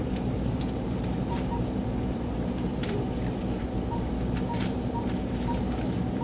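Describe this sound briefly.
Steady hum of a convenience store's refrigerated display cases and air conditioning, with scattered light clicks and knocks from items being handled at the counter and a few faint short beeps now and then.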